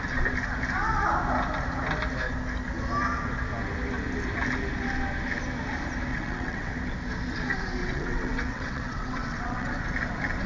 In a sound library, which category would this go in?
Soundscapes > Nature